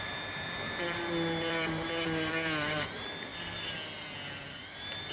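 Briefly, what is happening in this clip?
Electric nail file (e-file) running in reverse with a small bit working the cuticle area.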